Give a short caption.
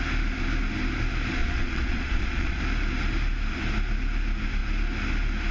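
Van's RV-7's Lycoming IO-360 four-cylinder engine and propeller running at low power as the plane rolls on a grass strip, heard from a wing-mounted camera.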